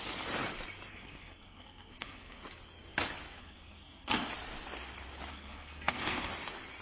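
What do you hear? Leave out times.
Undergrowth being cleared by hand: several sharp, irregularly spaced knocks and cracks with rustling of branches and leaves, over a steady high-pitched drone of insects.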